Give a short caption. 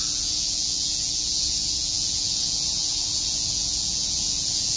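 A chorus of cicadas sizzling steadily in the summer trees, slowly growing a little louder.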